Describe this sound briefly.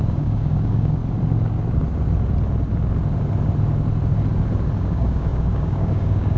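Indian V-twin cruiser motorcycle engine running steadily while being ridden.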